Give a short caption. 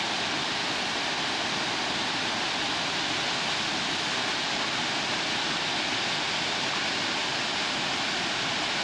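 Steady rushing of a tall waterfall plunging down a canyon wall, an even hiss with no breaks or changes.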